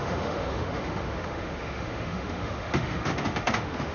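Steady midway arcade din, with a quick run of about five sharp clacks about three seconds in from the balls of a roll-a-ball race game being rolled up the lane and dropping into the target holes.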